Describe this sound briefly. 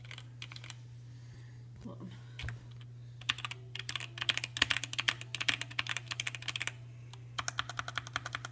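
Fast typing on a budget 60% mechanical keyboard with Otemu Red linear switches, foam-modded inside the case: three runs of rapid keystrokes, with a few scattered keypresses in the pauses between them.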